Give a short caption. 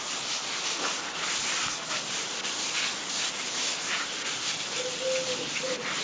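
A pad rubbed by hand back and forth over the surface of an olive wood burl and epoxy resin round, buffing in an oil finish: a continuous scrubbing of repeated strokes.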